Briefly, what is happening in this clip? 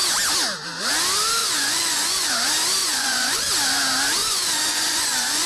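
FPV quadcopter's electric motors and propellers whining, the pitch rising and falling constantly with the throttle.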